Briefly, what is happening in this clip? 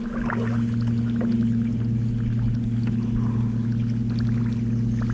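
Baitcasting reel being cranked to retrieve a topwater lure across the water, with fine clicking, over a steady low hum.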